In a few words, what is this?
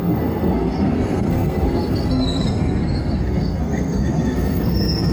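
train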